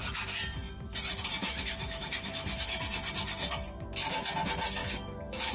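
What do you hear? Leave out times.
A hand file rasping along the cut edge of steel trunking to deburr it, in quick scraping strokes in several runs with short pauses.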